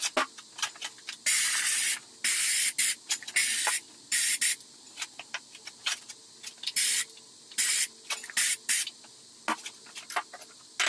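Handheld electrostatic powder coating gun spraying powder in a string of air hisses, mostly short puffs with a few lasting about a second, with a couple of sharp clicks between them.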